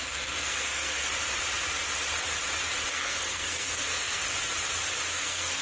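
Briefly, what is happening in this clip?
Stir-fried eel and greens sizzling in a wok.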